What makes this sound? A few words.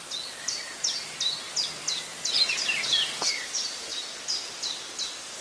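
bird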